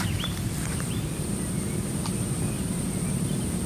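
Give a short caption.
Open-air countryside ambience: a steady low rumble with a constant high-pitched insect drone over it, and a few faint bird chirps.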